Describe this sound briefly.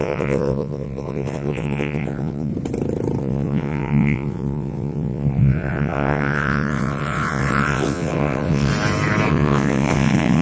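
A stream of small motorcycles and scooters passing at low speed, many engines running at once.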